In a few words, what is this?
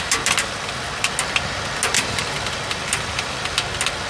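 wood fire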